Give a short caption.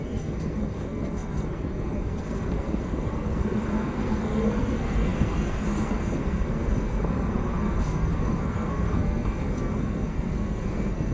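Coupled PCC tramcars heard from the driver's cab: a steady low rumble and hum while standing.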